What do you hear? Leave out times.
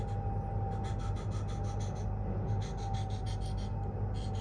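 Knife blade of K390 steel stroked across a Venev F400 diamond sharpening stone.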